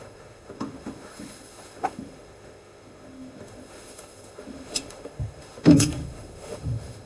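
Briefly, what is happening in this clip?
Cobbler's pincers gripping and levering the old red Dainite rubber top lift off a shoe heel: irregular clicks, knocks and creaks as the lift and its nails are worked loose.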